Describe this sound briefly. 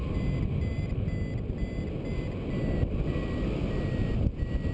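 Heavy wind noise from the airflow over the microphone in paraglider flight, with a flight variometer beeping over it.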